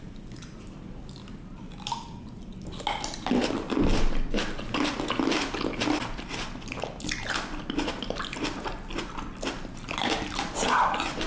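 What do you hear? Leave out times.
Close-miked biting and chewing of fresh green grapes, with crisp juicy pops and wet mouth sounds.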